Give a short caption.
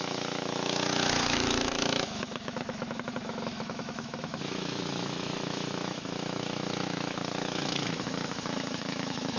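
Methanol-burning Tillotson 236cc single-cylinder engine on a stretched Mega Moto mini bike, running under way as the bike is ridden, its pitch rising and falling as the rider gets on and off the throttle.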